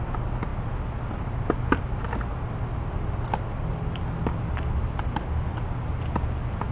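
Feral pigeon pecking at peanuts on a plastic table: faint, irregular sharp taps of its beak, roughly one or two a second, over a steady low rumble.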